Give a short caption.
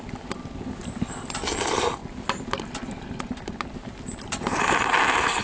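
Someone slurping ramen noodles from a bowl.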